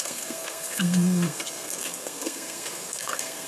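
A person chewing food with close, wet mouth sounds and small clicks. About half a second in, a short closed-mouth "mm" hum.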